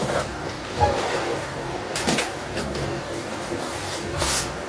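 Scattered light knocks and clinks of steel tongs and a ceramic crucible being handled as the crucible of molten cast iron is lifted from a microwave kiln, with the sharpest knock about a second in. A faint steady hum runs underneath.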